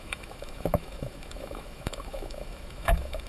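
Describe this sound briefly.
Muffled underwater noise picked up through a waterproof camera housing.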